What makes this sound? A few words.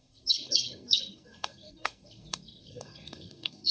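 bird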